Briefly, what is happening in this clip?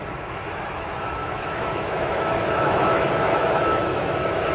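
Airbus A380-841 airliner on landing approach, its four Rolls-Royce Trent 970 turbofans passing low overhead: a jet rumble and whine that grows steadily louder.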